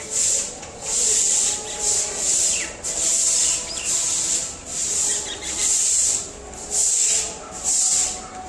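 Rubbing and scraping of a hand smoothing damp sand-cement mortar inside a plastic planter mould, in repeated strokes of about one a second.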